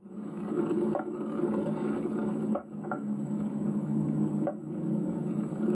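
Skateboard wheels rolling steadily over pavement, a low rumble with three sharp clicks a second or two apart as the wheels cross joints in the paving.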